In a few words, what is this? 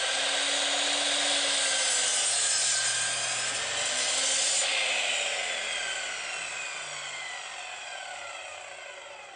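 miter saw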